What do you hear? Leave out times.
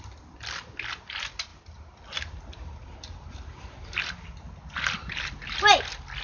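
Water in an inflatable paddling pool splashing and sloshing in small, irregular splashes.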